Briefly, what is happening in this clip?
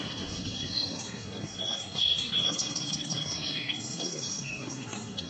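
Several songbirds chirping and singing.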